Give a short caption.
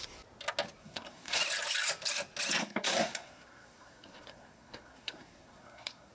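Clicks and knocks of a plastic tail-light housing being seated by hand against a Jeep's body.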